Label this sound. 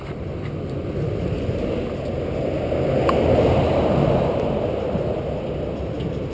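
road traffic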